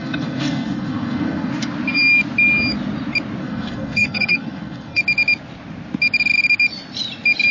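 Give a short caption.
Metal detector sounding a high steady tone in repeated short on-off bursts over a buried target.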